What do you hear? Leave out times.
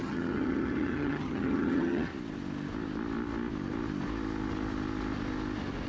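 Yamaha YZ dirt bike engine, heard close up from the rider's helmet, under way with the revs climbing and dropping again and again as the throttle and gears change.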